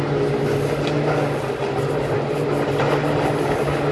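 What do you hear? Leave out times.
Forestry forwarder's diesel engine running with a steady low drone.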